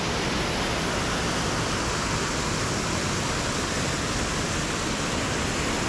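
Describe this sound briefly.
Waterfall: a steady rush of falling water.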